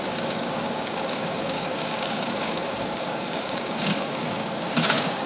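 Picanha fat cap sizzling steadily over direct flame on a Kamado Joe charcoal grill as the fat renders down and crisps, with a faint click or two from the tongs about four and five seconds in.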